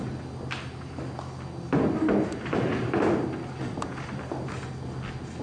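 Scattered taps and knocks of stage handling, loudest in a cluster about one and a half to three seconds in, over a steady low electrical hum from the stage sound system.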